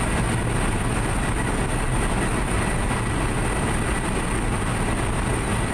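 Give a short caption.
Inside the cab of a laden Suzuki New Carry pickup cruising at full speed on a highway: the four-cylinder engine's steady drone and road noise from the tyres, unbroken, with a thin steady high whine over it.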